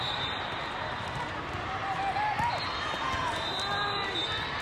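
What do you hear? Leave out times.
Indoor volleyball in a large, echoing hall: volleyballs being struck and bouncing amid a constant crowd din, with short high whistle blasts coming again and again from the courts. Players and spectators shout and cheer through it.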